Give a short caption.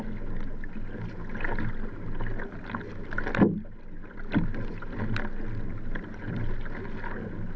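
Sprint kayak under race paddling, a Nelo Vanquish 3 K1. The paddle blades catch and splash in a quick, regular stroke rhythm over a steady rush of water along the hull, heard from the kayak's rear deck.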